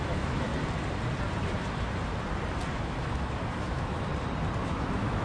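Steady rumble of road traffic on a wide city avenue, an even wash of noise with no single vehicle standing out.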